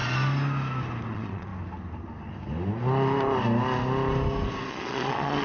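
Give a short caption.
Skoda Favorit rally car's four-cylinder engine revving hard, its note climbing and dropping again and again.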